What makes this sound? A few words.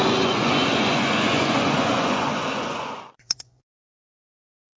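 jet engine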